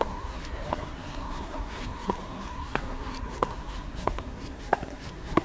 Oberwallstraße, Berlin, Germany - night, walking
Sonopoetic paths Berlin